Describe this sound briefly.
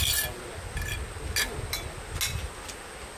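Irregular clatter of utensils and kitchenware: sharp clinks, knocks and scrapes against pots and dishes, coming in quick clusters with short pauses between.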